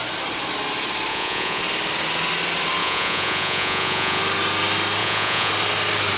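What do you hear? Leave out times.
Subaru 2.5GT tS's turbocharged 2.5-litre flat-four (boxer) engine, revved in neutral.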